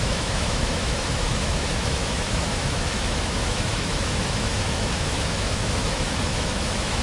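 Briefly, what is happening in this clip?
Kvinnafossen, a tall waterfall, pouring down a rock face and rushing through the gully below: a loud, steady, unbroken sound of heavy falling water.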